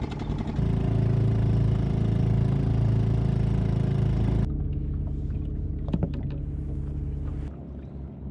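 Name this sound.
outboard motor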